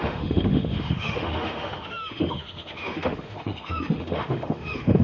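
A dog whining in short, high squeaks that rise and fall, repeated about once or twice a second.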